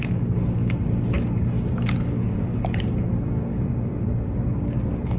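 Silicone spatula stirring thick chocolate-and-cream ganache in a glass bowl to emulsify it: faint sticky squelches and small clicks of the spatula against the glass, coming irregularly and thinning out in the second half. A steady low hum runs underneath.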